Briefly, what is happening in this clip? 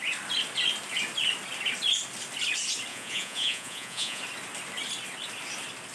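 A flock of budgerigars chirping and chattering in short scattered bursts, over a steady hiss.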